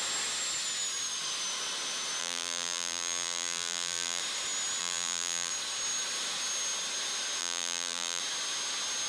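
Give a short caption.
Homemade gas turbine engine running with a steady high-pitched whine.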